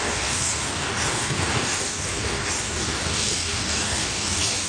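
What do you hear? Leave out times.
Freight train of tank cars rolling past at close range: a loud, steady rattle of steel wheels on rail, with repeated clacks as the wheels cross rail joints.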